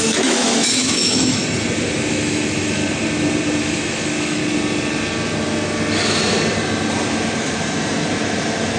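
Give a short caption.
Roll forming machine running steadily as a steel profile feeds through its forming rollers, with a continuous hum.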